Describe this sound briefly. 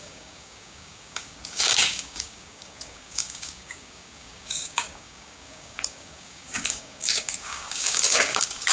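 Plastic piping bag of slime being handled, snipped with scissors and squeezed.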